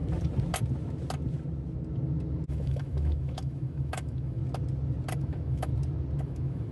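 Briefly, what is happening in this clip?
Car engine and road rumble heard from inside the cabin while driving slowly, the engine hum rising and falling in pitch with speed.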